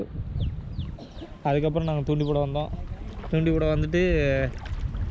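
A man's voice calling out in two drawn-out stretches of sound, over a low rumble of water moving around people wading in a pond.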